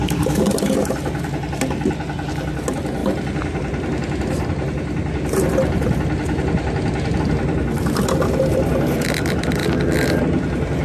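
An engine running steadily in the background. Over it come a few sharp knocks and clicks about a second in, and a short scratchy rattle near the end.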